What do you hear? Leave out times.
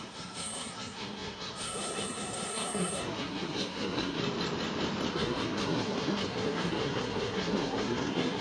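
An empty rake of ICF passenger coaches behind a WDM-3A diesel locomotive rolling past: a steady rumble with a rapid, even clickety-clack of wheels over rail joints.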